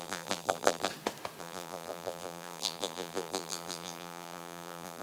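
Thick oyster sauce glugging out of a glass bottle into a glass measuring cup as air bubbles back into the bottle: a quick run of pops, about five a second, that thins out and stops after about four seconds.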